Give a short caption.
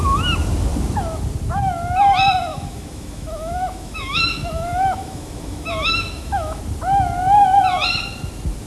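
Tawny owls giving alarm calls.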